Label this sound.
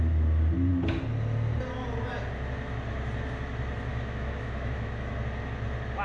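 excavator engine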